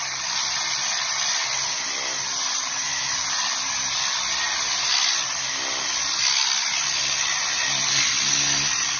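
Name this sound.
air cleaning gun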